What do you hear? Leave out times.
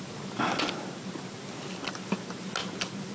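Scattered small clicks and plastic crinkles as a laptop keyboard's flat ribbon cable is handled and pushed into its connector, with one sharper click late on.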